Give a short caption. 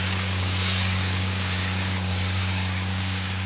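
Tractor and McHale round baler running steadily through the hay, a constant low engine drone at one unchanging pitch under a broad hiss of machinery.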